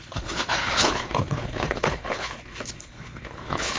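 Handling noise from an Akaso V50 Pro action camera being tugged and twisted on the cardboard packaging insert it is fixed to tightly. Soft cardboard rustles come with a few light knocks.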